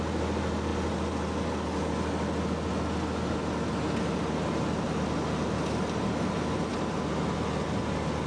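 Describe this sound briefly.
Cessna 182T's six-cylinder Lycoming IO-540 engine and propeller droning steadily in cruise on approach, heard inside the cabin.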